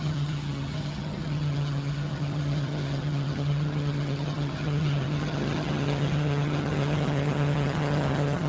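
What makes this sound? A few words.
riding mower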